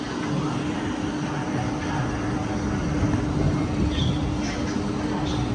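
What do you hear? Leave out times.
Steady electrical hum from a CP passenger train standing at the platform, over a low rumble.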